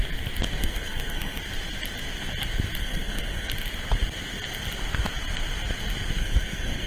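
A thin jet of water spraying onto burning cardboard: a steady hiss with scattered small crackles and clicks.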